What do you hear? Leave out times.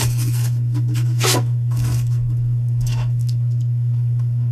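Plastic shrink wrap being torn and crinkled off a cardboard trading-card box.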